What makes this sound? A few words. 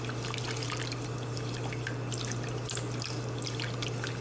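simmering sauce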